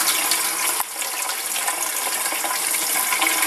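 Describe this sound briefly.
Kitchen faucet running steadily into a stainless steel sink as a cooked chicken breast is rinsed by hand under the stream.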